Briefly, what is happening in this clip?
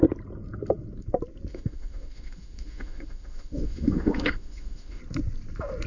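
Water sloshing and gurgling around a partly submerged camera, with irregular muffled knocks and splashes.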